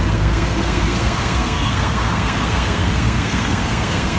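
Tropical-storm wind buffeting the microphone in a steady low rumble, mixed with traffic on the rain-wet road below.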